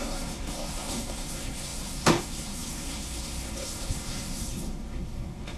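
Kitchen tap running into a sink, a steady hiss that cuts off suddenly near the end as the tap is shut, with a single sharp knock about two seconds in.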